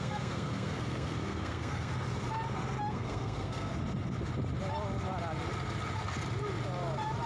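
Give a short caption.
Truck engines running close by as trucks roll past and pull in.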